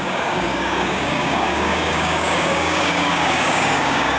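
Road traffic passing close by: a motor coach's engine and a car driving past. The sound swells to its loudest about three to four seconds in, with a faint high tone that rises and then falls as the vehicles go by.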